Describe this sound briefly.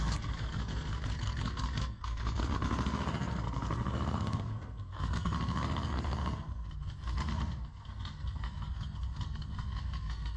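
1983 GMC K2500's carbureted engine idling steadily.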